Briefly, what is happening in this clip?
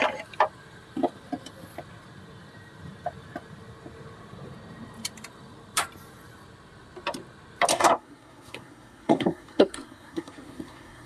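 Scattered clicks, taps and short rattles of a hand working at a coolant hose clip in a car's engine bay.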